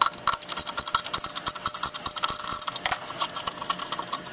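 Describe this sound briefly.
Flathead screwdriver turning and scraping in a slotted screw on the underside of an IBM 5251 keyboard: a long run of small metallic clicks and scrapes as the screw is worked loose.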